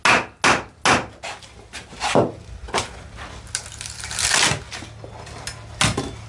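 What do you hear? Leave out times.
Wooden mallet knocking on the back of a froe, driving it down into a wooden block to rive thin roof shingles.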